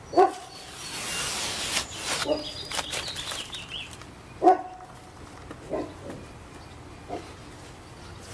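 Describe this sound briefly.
Blue masking tape being peeled off a car's window trim and door.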